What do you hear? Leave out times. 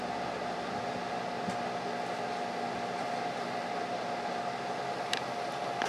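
Steady hum and hiss from an idle electric guitar amplifier.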